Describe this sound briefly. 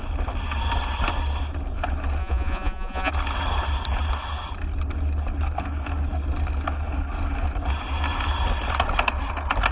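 Wind buffeting a GoPro's microphone and tyre and frame rattle as a mountain bike descends a dirt trail at speed, with frequent knocks from bumps.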